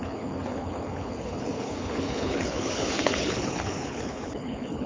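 Steady rolling noise of a mountain bike riding on a dirt track, with one sharp click about three seconds in.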